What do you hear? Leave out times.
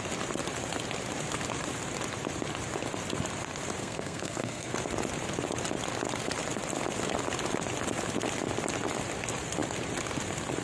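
Rain falling in a forest.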